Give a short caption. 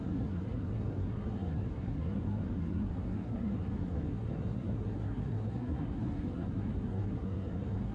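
Airbus A320-200's jet engines and rushing airflow heard from inside the passenger cabin on descent: a steady, unbroken low rumble with a faint steady hum above it.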